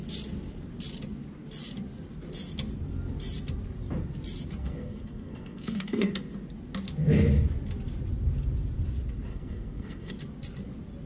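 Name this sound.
ratchet wrench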